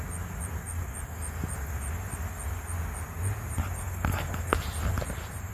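Outdoor garden ambience: an insect, likely a cricket, chirps faintly and steadily about three times a second over a low rumble. A few short crunches, like steps on wood-chip mulch, come about four to four and a half seconds in.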